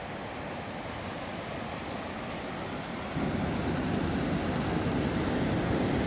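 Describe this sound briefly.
Muddy floodwater rushing steadily over and along a concrete dam spillway.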